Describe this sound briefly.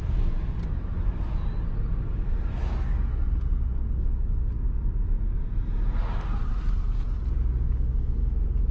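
Steady low rumble of road and engine noise from a car being driven, with several brief rushing swells over it.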